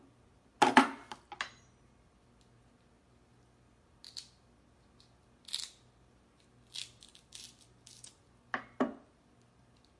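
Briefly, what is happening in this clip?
Cooked crab leg shells cracking and snapping as they are broken apart by hand.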